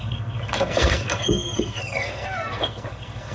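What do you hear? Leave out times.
Front door unlatched with two knocks, swinging open on a long creaking hinge.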